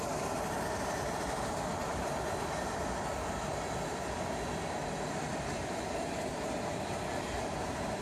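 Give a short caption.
Freight train's tank cars rolling past.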